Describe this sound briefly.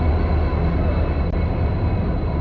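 Guwahati–Silchar passenger train at the platform: a loud, steady rumble with a thin high whine running over it.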